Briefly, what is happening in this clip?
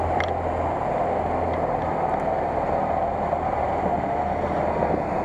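GAZ-66 army truck's engine running under load as it drives through deep mud and water, under a steady rushing hiss.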